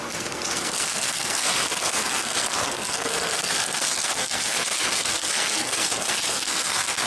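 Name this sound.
deep frying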